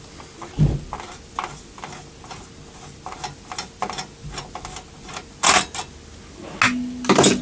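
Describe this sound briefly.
Metal clicks and clinks from a screwdriver being worked against the steel bracket and chassis of an opened cassette deck.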